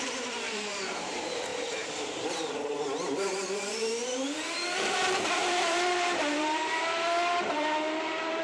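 Champ Car's turbocharged Cosworth V8 racing engine, loud, the note falling as the car slows for about three seconds, then climbing again as it accelerates away, with two upshifts near the end.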